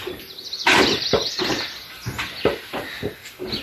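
A series of short, irregular knocks and clicks, about three a second, the loudest a sharp knock about a second in.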